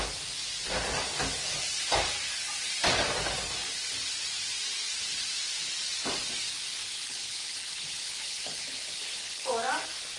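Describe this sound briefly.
Pieces of asparagus stalk browning in hot oil in a frying pan, a steady sizzle, with a scattering of short clinks and knocks of pans and utensils.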